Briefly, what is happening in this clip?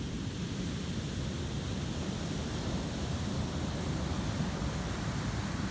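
Heavy ocean surf breaking and washing up a sand beach.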